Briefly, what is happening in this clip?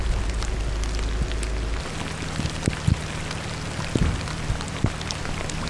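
Rain mixed with wet snow falling at night: a steady hiss with many scattered sharp ticks of individual drops landing close by.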